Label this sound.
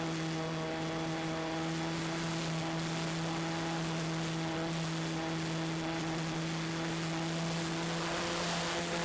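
RC plane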